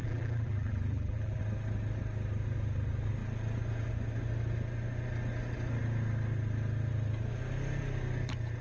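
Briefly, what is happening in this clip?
Engine of a 2016 Polaris RZR XP 1000 side-by-side, a 1000 cc parallel twin, running at low trail speed and heard from on board, its pitch rising and easing a little as it moves along.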